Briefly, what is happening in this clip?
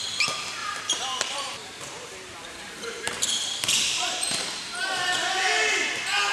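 Basketball bouncing on a gym floor during pickup play, with sharp knocks through the whole stretch.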